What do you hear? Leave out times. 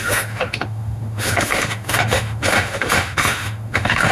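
Plastic toy dump truck being handled up close: irregular sharp plastic clicks and clatters as its tipping bed and wheels are moved, over a low steady hum.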